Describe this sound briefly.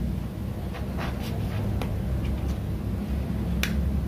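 A few sharp clicks and light crackles from a vinyl sticker sheet being handled and flexed, over a steady low hum.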